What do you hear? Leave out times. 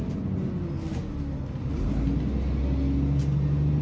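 A bus's diesel engine and automatic gearbox heard from inside the passenger saloon, accelerating in two spells: the engine note climbs and drops back with each upshift.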